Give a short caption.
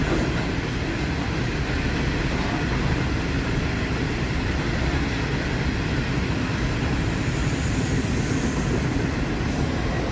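Freight train passing through a station at speed: a loud, steady rumble of wagon wheels on the rails.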